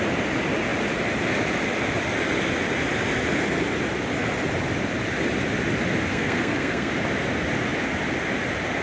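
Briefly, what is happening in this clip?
Ocean surf washing onto a beach, a steady rushing noise.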